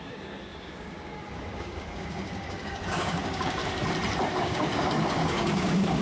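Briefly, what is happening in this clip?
South Western Railway Class 455 electric multiple unit running in along the platform over wheel and track noise.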